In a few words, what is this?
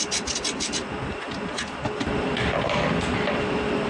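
ratchet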